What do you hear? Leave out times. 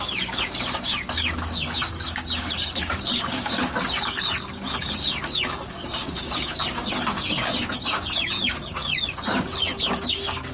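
A flock of young chickens peeping on and on, many short falling chirps overlapping, with a single knock late on.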